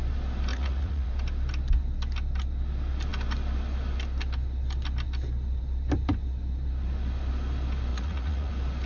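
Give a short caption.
Clicking of a car's rotary climate-control dials being turned and pressed by hand: irregular runs of short sharp clicks.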